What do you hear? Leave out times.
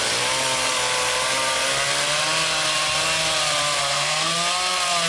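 Chainsaw running while carving wood.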